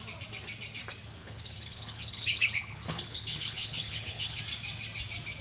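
Background chirping of insects and birds: a high, rapidly pulsing trill that keeps on with a couple of short breaks, with a brief falling chirp about two and a half seconds in.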